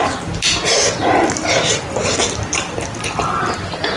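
Close-up mouth sounds of eating: irregular chewing and lip smacking on a mouthful of rice and beef, with a sharp click a little after half a second in.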